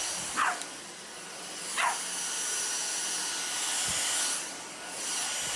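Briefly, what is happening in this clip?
Stick vacuum running on carpet with a steady high whine, swelling and fading as it is pushed back and forth.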